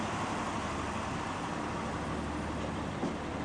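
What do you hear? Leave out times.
Northern Ireland Railways diesel multiple unit running into the station.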